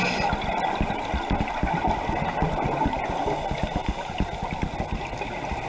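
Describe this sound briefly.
Muffled underwater sound recorded by a GoPro in its housing: a steady wash of water noise with many soft, irregular low knocks and bubbling.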